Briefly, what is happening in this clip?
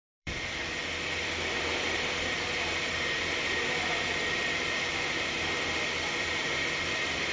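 Compressed air blasting from an air-gun nozzle through the ports of a freshly washed engine cylinder head, a loud steady hiss that blows the wash water out.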